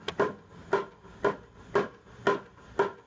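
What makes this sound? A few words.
hammering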